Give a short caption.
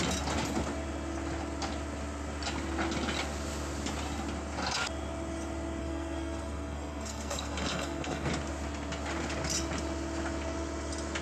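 Komatsu hydraulic excavator's diesel engine running steadily, with a hydraulic whine that cuts in and out as the arm and bucket work. Over it come stretches of scraping and crunching as the bucket tears through soil and tree roots, and a few sharp knocks.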